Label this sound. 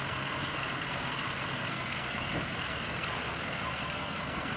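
vehicle engine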